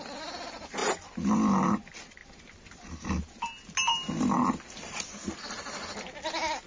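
A ewe making a few short, low calls to her newborn lamb, the soft call a mother sheep gives just after lambing as she licks and bonds with it. A neck bell clinks faintly now and then.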